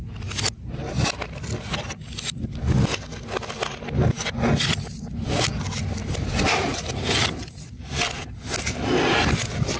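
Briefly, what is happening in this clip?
Pieces of a CubicFun 3D foam-board puzzle being handled and fitted: irregular scraping and rustling with light clicks and taps as parts are slotted together and picked from a pile.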